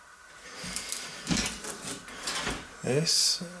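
A cupboard door being opened, with clicks and rubbing as it swings open, followed by a man's voice in the last second.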